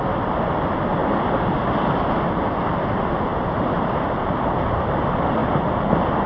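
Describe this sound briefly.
Steady rush of whitewater from a standing river wave.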